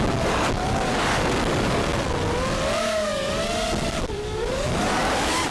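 FPV racing quadcopter's motors and propellers whining, the pitch rising and falling as the throttle changes through banking turns, with wind rush. The whine dips briefly about three and a half seconds in and again near the end.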